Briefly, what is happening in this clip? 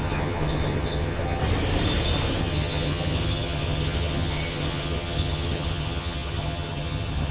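Steel train wheels squealing against the rails as rolling stock moves slowly through the station.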